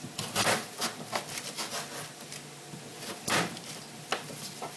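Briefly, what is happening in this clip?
Kitchen knife slicing raw peeled pumpkin on a plastic cutting board: irregular soft clicks and taps as the blade cuts through and meets the board, with a few louder knocks spread through.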